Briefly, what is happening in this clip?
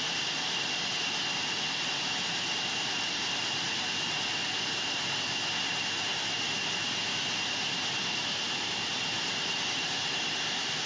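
Large vertical log band saw running steadily: a loud, even mechanical rush with a steady high whine over it.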